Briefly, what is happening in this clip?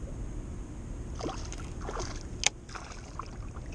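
Handling sounds in a plastic sit-on-top fishing kayak, the Lifetime Tamarack Angler, as a largemouth bass is reeled in and lifted aboard.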